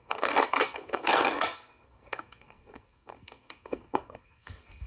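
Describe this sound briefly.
Plastic Lego bricks being handled and fitted.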